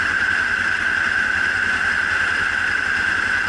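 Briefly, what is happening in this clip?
Kawasaki Ninja 300's parallel-twin engine idling steadily while the motorcycle stands still.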